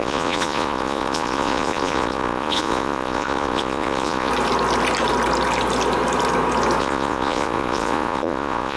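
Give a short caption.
A spatula stirring a thick, wet mix of pasta, sausage and sauce in a cooking pot: soft wet squelching with many small taps and scrapes against the pot, over a steady background hum.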